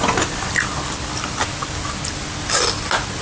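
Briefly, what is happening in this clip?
Close-up chewing and biting of red bell pepper strips, with irregular crisp crunches and mouth clicks.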